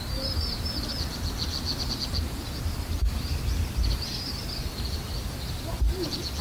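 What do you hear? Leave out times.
Songbirds chirping and trilling in rapid high repeated notes over a low outdoor rumble.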